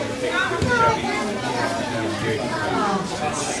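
Women's voices calling and shouting on a football pitch, a string of short shouted calls one after another.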